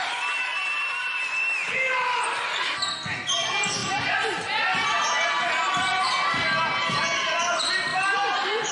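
Basketball bouncing on a hardwood gym floor, with sneakers squeaking and voices calling out, echoing in a large sports hall.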